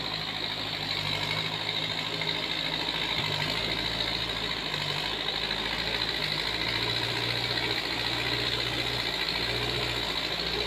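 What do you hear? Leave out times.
Diesel engine of a backhoe loader running under load as its front bucket pushes dirt along the road.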